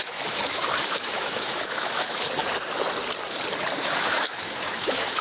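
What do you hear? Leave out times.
Water rushing and splashing along the bow of a paddled kayak, with a few sharper splashes or knocks spread through.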